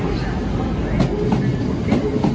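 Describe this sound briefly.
Northern Class 158 diesel multiple unit running past at close range: a steady rumble with its wheels clicking over rail joints, the clicks coming in quick pairs as each bogie crosses.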